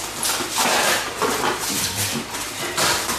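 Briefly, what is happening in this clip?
Plastic cling wrap rustling and crinkling as a ball of dough is wrapped by hand, with light handling clicks.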